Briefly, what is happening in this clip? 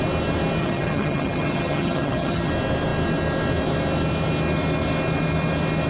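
Running heavy fuel oil purifier and engine-room machinery: a steady hum with many held tones that does not change.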